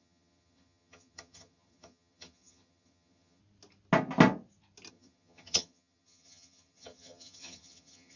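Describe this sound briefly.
Clicks and knocks of handling around the stopped mini lathe.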